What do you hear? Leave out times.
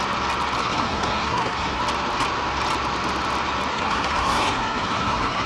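Railroad track maintenance machine running: a steady engine hum with frequent short metallic clicks and knocks throughout.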